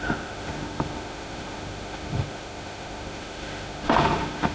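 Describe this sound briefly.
A tennis rally on a grass court.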